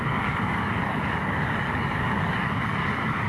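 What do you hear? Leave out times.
Steady jet aircraft noise in flight: a low rumble under a hissing rush of engine and air.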